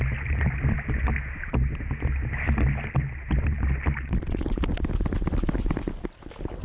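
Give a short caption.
Water sloshing and splashing around a camera worn by a swimming Labrador carrying a stick, with a heavy low rumble and a dull, crackly wash of paddling water.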